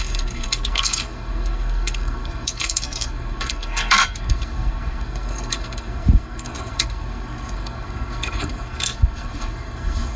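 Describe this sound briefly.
Scattered metallic clinks, taps and rattles of hand tools and brake parts being handled while a rear brake caliper is unbolted and worked off its bracket, over a steady low background hum.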